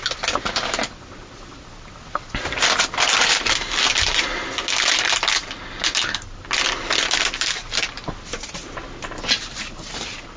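Plastic snack packaging crinkling and rustling as it is handled, in irregular bursts of crackle with a short lull about one and a half seconds in and sparser crackles near the end.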